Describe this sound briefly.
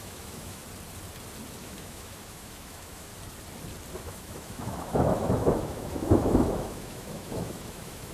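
Thunderstorm: steady rain hissing throughout.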